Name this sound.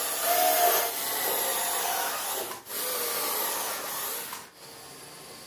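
drill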